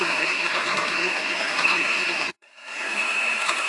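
Electric hand mixer running steadily, a motor whine with a lower hum, its beaters whipping softened butter in a glass bowl while the butter is creamed to a pale, fluffy state. The sound cuts out abruptly for a moment about two and a half seconds in, then the mixer comes back at the same level.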